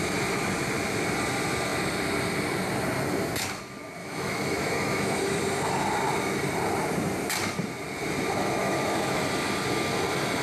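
Holztek CNC router at work cutting a particleboard panel: the spindle and its dust extraction run with a steady, loud roar. Two sharp clicks come about a third and about two-thirds of the way in, each followed by a brief drop in level.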